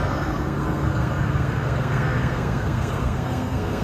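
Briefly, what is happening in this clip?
Outdoor traffic noise.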